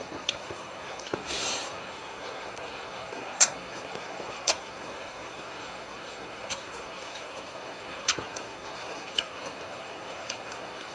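Close-miked eating sounds: a person chewing, with scattered sharp mouth clicks and smacks and a brief hiss about one and a half seconds in.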